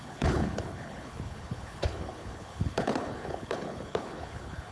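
Aerial firework shells bursting: a loud bang with a rumbling tail about half a second in, then a run of about six sharper reports between two and four seconds in, several close together around three seconds.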